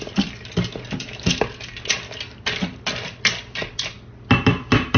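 A spoon stirring chicken, pasta and sauce in an electric pressure cooker's stainless-steel inner pot, scraping and clinking against the metal, with a quick run of louder knocks on the pot near the end.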